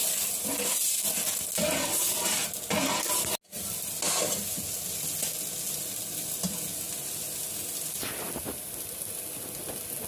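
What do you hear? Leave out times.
A slotted metal spatula stirs and scrapes sooji halwa around a metal pan in spells, while the cooking semolina mixture sizzles.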